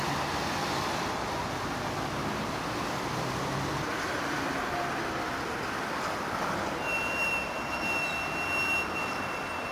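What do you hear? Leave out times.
Street traffic noise.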